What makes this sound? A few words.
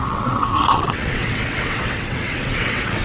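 drinking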